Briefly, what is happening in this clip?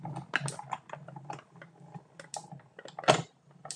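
Plastic cutting plates being handled and set into a Stampin' Cut & Emboss manual die-cutting machine: a series of clicks and knocks.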